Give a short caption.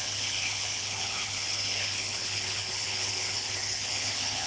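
Handheld angle grinder grinding a steel pipe.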